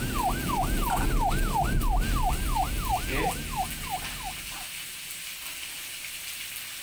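Siren yelping: a tone sweeping up and down about three times a second over a low rumble, cutting off suddenly about four and a half seconds in. A faint sizzle of food frying in the wok follows.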